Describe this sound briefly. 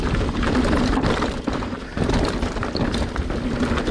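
Mountain bike, a YT Capra, descending a rough, rocky trail at speed: wind rushing over the camera microphone and tyres rolling over rock and dirt, with frequent knocks and clatter from the bike over rough ground and a steady hum beneath.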